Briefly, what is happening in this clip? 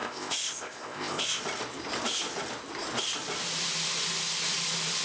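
Screw-factory machinery at work.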